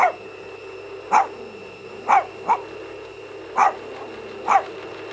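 Small dog barking in about eight short yaps, some in quick pairs, each dropping in pitch.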